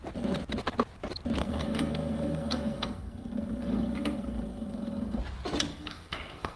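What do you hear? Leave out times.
Cobra Class 3 industrial leather sewing machine stitching a vegetable-tanned leather strap onto a heavy leather gun belt: a few short bursts of stitches.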